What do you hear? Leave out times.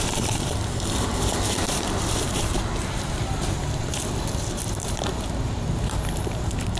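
Plastic bubble wrap being cut and peeled off a knife blade, crinkling and tearing with scattered sharp crackles.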